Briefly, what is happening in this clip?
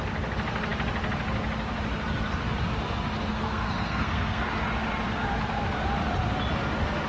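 Indistinct voices of people milling about, over a steady low rumble of outdoor background noise.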